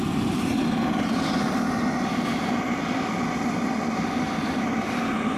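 Oil-fired burner of a backyard metal-melting furnace running with a steady roar, just switched over from gas to oil; the roar steps up sharply just after the start and then holds.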